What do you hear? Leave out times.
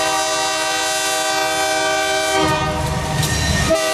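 Diesel locomotive's multi-chime air horn sounding a series of long blasts, separated by brief breaks, as the train approaches.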